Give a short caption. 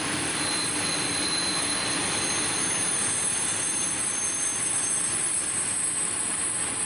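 Freight train of DB Cargo bogie hopper wagons rolling past with a steady rumble of wheels on rails.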